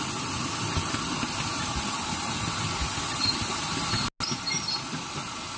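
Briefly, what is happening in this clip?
Ride-on miniature park train running along its narrow-gauge track: a steady rumble and clatter of small wheels on rail.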